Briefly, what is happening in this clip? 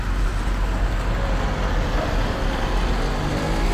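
Road traffic at a roundabout.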